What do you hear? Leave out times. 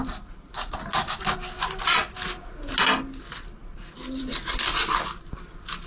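Irregular rubbing and scraping, broken by scattered sharp knocks and clicks.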